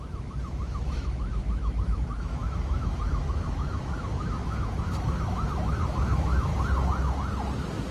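An emergency vehicle siren on its yelp setting, a tone sweeping rapidly up and down about three times a second, stopping near the end. Wind buffets the microphone underneath.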